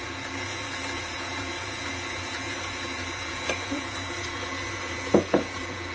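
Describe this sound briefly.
KitchenAid stand mixer running with its wire whip, beating cream cheese and whipping cream in a steel bowl.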